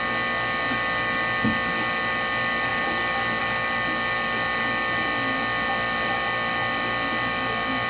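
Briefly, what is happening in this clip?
Airbrush compressor running with a steady mechanical whir, under the hiss of air from the airbrush as it sprays.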